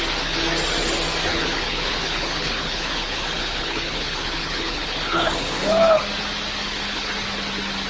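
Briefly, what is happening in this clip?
Engine of the concrete placing truck running steadily.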